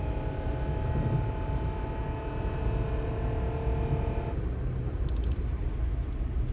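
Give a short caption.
2000 Toyota Avalon's 3.0-litre V6 accelerating, heard from inside the cabin.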